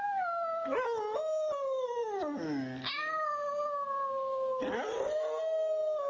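Beagle howling in long, drawn-out howls. One howl slides down in pitch and ends about two and a half seconds in, and the next runs until near the end, where it also drops away.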